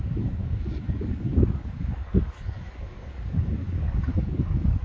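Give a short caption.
Wind buffeting the microphone: a low, gusty rumble that swells and drops irregularly.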